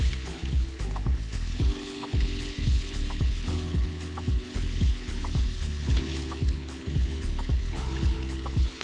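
Chicken pieces sizzling on a wire grill grate over campfire coals as metal tongs turn them. Frequent sharp clicks, about two a second, sound over the steady hiss.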